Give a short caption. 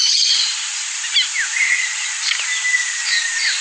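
Wild birds calling.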